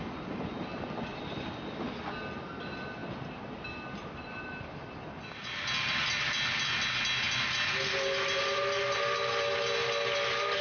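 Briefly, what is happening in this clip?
Passenger cars of a steam train rolling past, with a steady rumble and wheels clicking over the rail joints.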